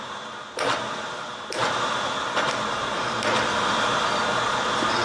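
Several overlapping recordings of a milling machine running a boring head through the bore of a steel plate. A new layer comes in with a sharp click about once a second, so the steady machining noise grows louder in steps and then holds.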